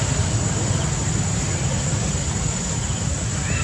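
Steady outdoor background noise: a constant low rumble with a thin, steady high-pitched whine over it, and a faint short chirp near the end.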